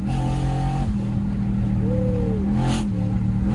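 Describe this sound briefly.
LS-swapped Chevrolet Camaro Z28's V8 accelerating.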